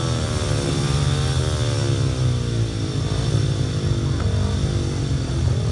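Several speedway motorcycles racing together, their 500 cc single-cylinder methanol engines running hard, with the pitch rising and falling over and over as the riders work the throttles.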